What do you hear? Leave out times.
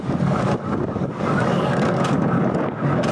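Gerstlauer junior roller coaster train running along its steel track, a steady loud rumble of the wheels with rattling as it swings through a curve.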